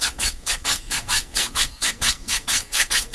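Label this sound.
paintbrush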